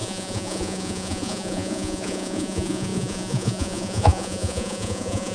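Mushrooms and garlic sizzling in oil in a hot frying pan while a metal spoon scoops them out. A single sharp click of the spoon comes about four seconds in.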